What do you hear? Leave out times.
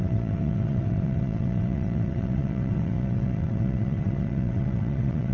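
Boeing 787-9 cabin noise during the climb after takeoff, heard from a window seat beside the wing: a loud, steady rumble of the General Electric GEnx-1B turbofans and airflow, with a few steady whining tones over it.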